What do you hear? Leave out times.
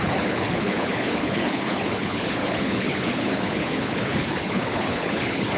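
Steady rush of water spilling over the steps of a tiered fountain cascade into a pool.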